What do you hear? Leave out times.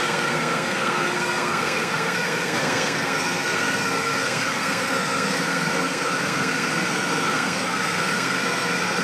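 Steady drone of grain loadout machinery, the conveyor and loading spout.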